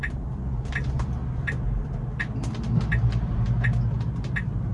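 Tesla's turn-signal indicator ticking steadily, about three clicks every two seconds, over a low rumble in the cabin. A passing car swells the rumble about three seconds in.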